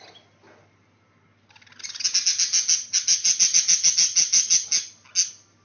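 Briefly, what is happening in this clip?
Budgerigars chirping in a breeding cage: scattered short high chirps.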